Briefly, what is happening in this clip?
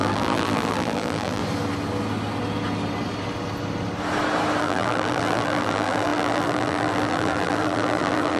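A Fendt tractor's six-cylinder diesel engine runs steadily under load while pulling a plough.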